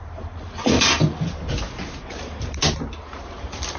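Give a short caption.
Hard knocks and clicks from things being handled.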